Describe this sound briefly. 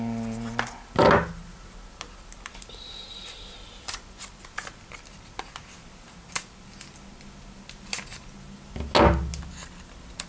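A table knife slitting open the sealed top of a small paperboard JUUL device box as the box is handled: light scrapes and clicks.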